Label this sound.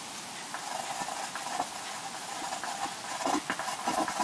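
pencil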